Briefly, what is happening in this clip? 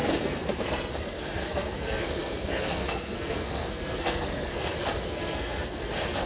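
Freight train of coal hopper cars rolling past close by.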